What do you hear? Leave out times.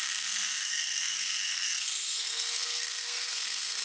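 Angle grinder cutting through a rusted, seized brake rotor on its hub: a loud, continuous hissing grind, the motor's pitch rising and falling several times as the disc bites into the metal.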